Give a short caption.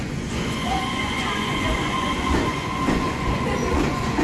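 TRA EMU3000 twelve-car electric multiple unit pulling out and accelerating past: a motor whine that rises in pitch over steady higher tones, with wheels clicking over the rail joints.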